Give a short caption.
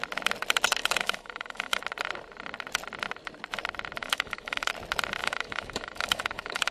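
Constant rattling, knocking and rushing from a seatpost-mounted camera on a cyclocross bike ridden hard over bumpy grass and dirt, with a faint steady whine underneath.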